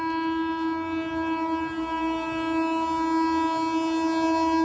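Horn of an approaching Kolkata EMU local train, held as one long steady note that grows slightly louder.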